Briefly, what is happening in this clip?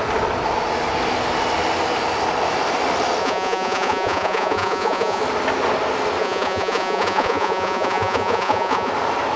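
Hydraulic crawler excavators working in mud: diesel engines running with a steady hydraulic whine, broken by a few sharp metal clanks.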